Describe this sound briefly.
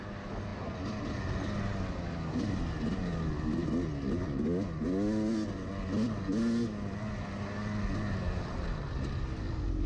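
2011 Yamaha YZ250 two-stroke dirt bike engine being ridden hard.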